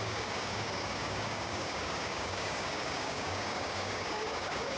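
Floodwater rushing and churning across a street, a steady loud wash of moving water.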